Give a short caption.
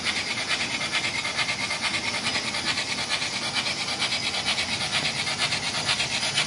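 MTH O-gauge Shay geared steam locomotive model's sound system giving fast, even chuffing, with the metal wheels of the locomotive and loaded log cars rolling on the track.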